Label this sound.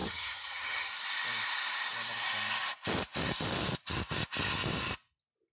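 air jet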